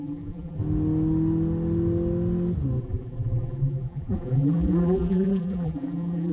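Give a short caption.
Volkswagen Polo GTI's 2.0 TSI turbocharged four-cylinder engine heard from inside the cabin, pulling hard through the gears. Its pitch climbs in each gear and drops back at each of several gear changes.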